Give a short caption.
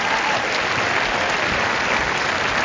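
Tennis crowd applauding steadily from the stands.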